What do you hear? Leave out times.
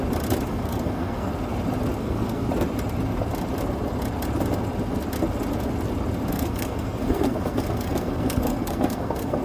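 Yamaha golf cart running steadily while it drives along a gravel road, with frequent small clicks and crackles from the tyres on the gravel.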